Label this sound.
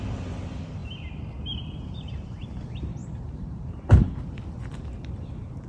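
bird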